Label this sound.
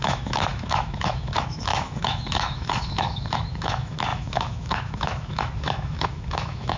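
horse hooves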